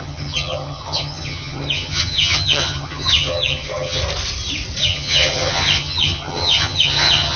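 Chicks peeping: a run of short, falling cheeps, several a second, over a steady low rumble.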